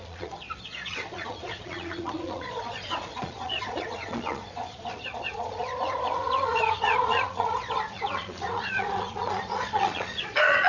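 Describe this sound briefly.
A flock of young chickens clucking and calling.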